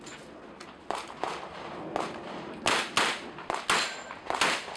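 Competition pistol shots fired in quick pairs, each shot sharp with a short echo: a couple of fainter shots about a second in, then a string of loud double taps from about three seconds in.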